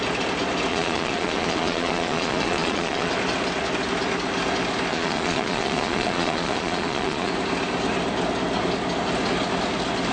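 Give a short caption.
Old stationary oil engines running together with a steady, dense clatter of firing strokes.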